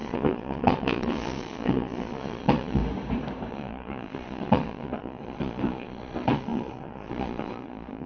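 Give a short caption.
New Year's Eve fireworks going off across the neighbourhood, heard through a window pane.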